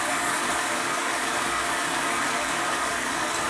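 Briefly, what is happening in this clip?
Wen 5-inch metal-cutting band saw running steadily as its blade cuts through metal bar stock.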